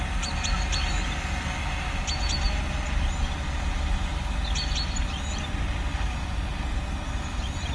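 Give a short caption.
Birds chirping now and then, short high calls scattered over a steady low rumble.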